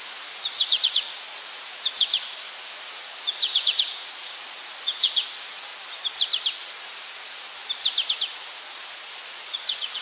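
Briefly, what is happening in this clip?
Insects in chorus.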